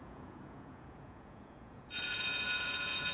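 Electric school bell ringing loudly. It starts suddenly about two seconds in, over faint outdoor background noise.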